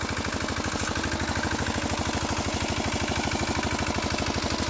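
Single-cylinder diesel engine of a two-wheel walking tractor running steadily with a rapid, even chug, heard from close behind it.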